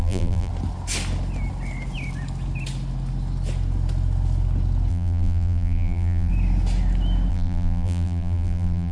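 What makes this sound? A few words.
vehicle engine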